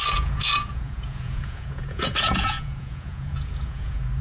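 A ratcheting socket driver clicking twice, about half a second apart, as it turns the screws on a pool pump motor's back cap, then a short light metallic clatter about two seconds in. A low steady hum runs underneath.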